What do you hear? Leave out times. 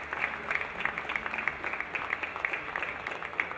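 Crowd applauding: many hands clapping in a dense, even patter.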